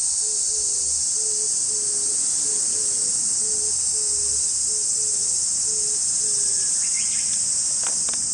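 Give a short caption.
Cicadas singing in a continuous high-pitched drone, with a few brief bird calls.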